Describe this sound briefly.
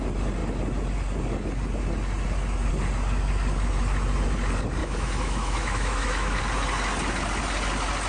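1991 AM General M998 Humvee's 6.2-litre V8 diesel idling steadily with a strong low hum.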